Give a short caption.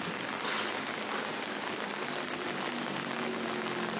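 Steady rain falling, a continuous hiss broken by sharp taps of drops landing close by.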